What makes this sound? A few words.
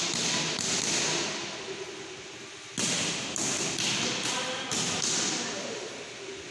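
judo throw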